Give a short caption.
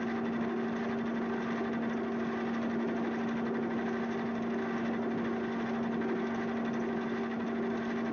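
Giddings & Lewis horizontal boring mill running steadily.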